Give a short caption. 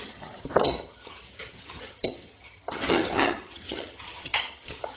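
Metal forks clinking and scraping on ceramic plates as people cut and eat their food, in irregular taps and scrapes.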